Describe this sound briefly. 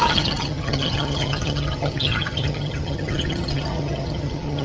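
Unripe grape juice (verjuice) pouring slowly from a glass jar into a drinking glass.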